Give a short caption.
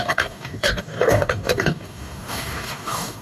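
Aluminium lid being fitted onto an aluminium camping kettle: a few light metal ticks.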